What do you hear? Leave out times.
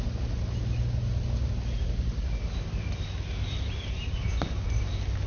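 Outdoor ambience.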